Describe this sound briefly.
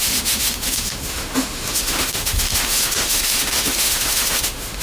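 A kitchen knife cutting through the edges of a baked sponge cake sheet.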